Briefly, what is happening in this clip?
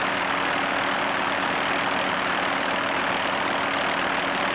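Helicopter in flight: a steady, even rush of engine and rotor noise with a low hum underneath.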